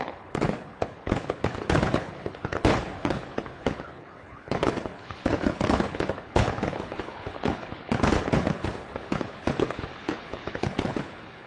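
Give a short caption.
Aerial fireworks show.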